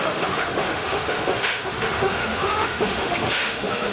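MÁV class 411 steam locomotive (an ex-USATC S160 2-8-0) moving slowly, a puff of exhaust steam hissing out about every two seconds over a steady rumbling running noise.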